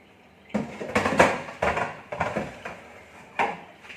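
A dish being set onto the rack of a built-in steam oven, with a run of irregular clinks and rattles, then a sharper knock about three and a half seconds in as the oven door is shut.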